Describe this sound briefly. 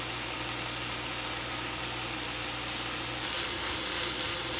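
Pork, napa cabbage and onion sizzling as they are stir-fried in a frying pan, over a steady low hum.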